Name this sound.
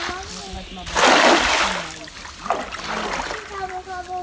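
water splash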